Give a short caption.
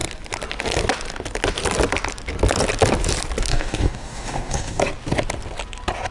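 Cardboard boxes and plastic-wrapped packaging being handled and shifted: crinkling and rustling with scattered knocks.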